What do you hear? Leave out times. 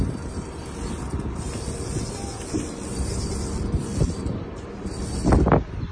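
Fishing reel working while a fish is fought on a bent rod: irregular mechanical clicking and winding over a low rumble.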